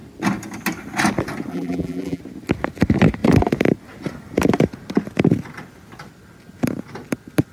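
A VHS cassette being loaded into a VCR: a run of plastic clicks and clunks, heaviest about two and a half to four and a half seconds in.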